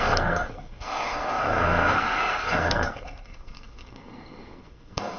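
Airbrush spraying fluorescent violet paint onto a crankbait lure blank in short blasts of hiss, about three, with a quieter gap before the last one near the end.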